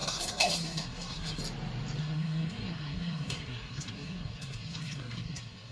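Water poured from a steel jug into a steel tumbler, filling it, with a few metal clinks about half a second to half a second in.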